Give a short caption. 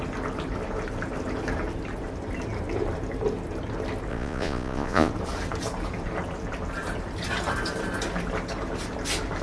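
Potato and paneer curry bubbling at a boil in an open pan, a steady bubbling with scattered small pops.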